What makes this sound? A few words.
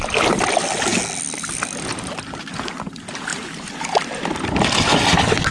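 water splashing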